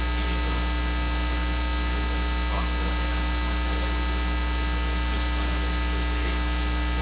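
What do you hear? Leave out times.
Steady electrical mains hum at a low level, a deep buzz with a ladder of overtones, with a few faint scattered ticks.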